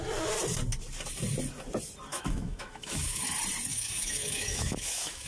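Clicks, knocks and rattles of a John Deere tractor's cab door latch and door being opened, with a few sharp knocks as the driver climbs out.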